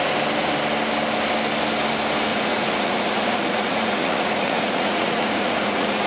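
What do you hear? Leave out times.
Piper Cherokee Warrior II's four-cylinder Lycoming engine and propeller running steadily in flight, heard inside the cabin as a constant drone with a few held tones over a steady rush of noise.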